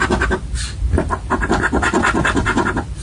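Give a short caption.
Scratch-off lottery ticket being scratched: fast rubbing strokes on the ticket's coating, in about seven short bouts with brief pauses between.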